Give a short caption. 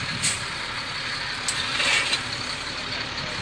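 Heavy truck running.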